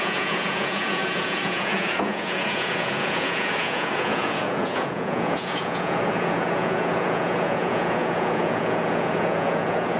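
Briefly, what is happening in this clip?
Circular sawmill running, its log carriage carrying a log through the spinning saw blade: a loud, steady mechanical clatter and whir.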